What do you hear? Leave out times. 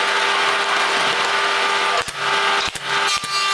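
Woodworking sounds from building a pine frame.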